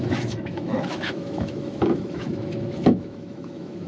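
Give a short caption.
Several sharp knocks and thumps on the boat.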